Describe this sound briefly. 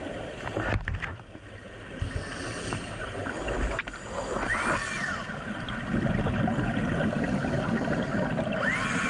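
Scuba regulator exhaust bubbles heard underwater: a low rumbling gurgle that swells in long bursts as the diver breathes out.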